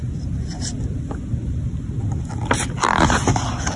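A picture book's paper page being turned by hand: a few faint paper ticks, then one short swish of the page about three seconds in.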